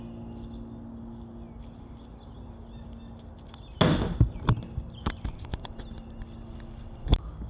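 Sharp knock about four seconds in as a plastic scrub brush is set down on the top of a plastic IBC tote. It is followed by a string of lighter knocks and clatters on the tote and its steel cage, and one more sharp knock near the end. A steady low hum runs under the first half.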